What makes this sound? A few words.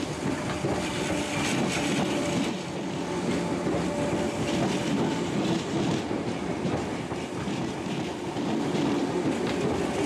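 electric train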